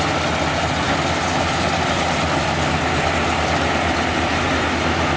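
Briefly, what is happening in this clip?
Maxxi Bimo 110 Plus rice combine harvester running steadily while it cuts and threshes rice: a constant, loud low engine drone with the machinery's hum over it.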